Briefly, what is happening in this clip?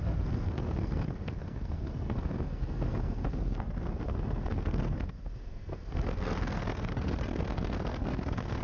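Wind on the microphone.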